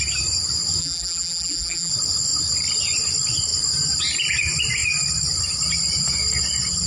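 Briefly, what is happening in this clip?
Steady, high-pitched chorus of insects.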